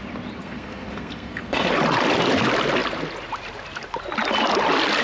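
Kayak paddle strokes splashing in the river: a sudden stroke about two seconds in and another building near the end, over a faint steady rush of flowing water.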